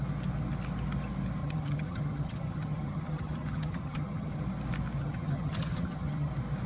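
Plastic Rubik's Cube being turned by hand: faint, irregular clicks and clacks of its layers snapping round, over a steady low background hum.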